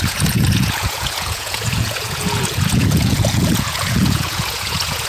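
Shallow water trickling and running over mud and stones, with irregular low rumbling swells, the strongest about three seconds in.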